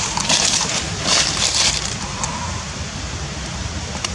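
Dry rustling and crackling in several short bursts during the first two seconds, over a steady low rumble, then quieter.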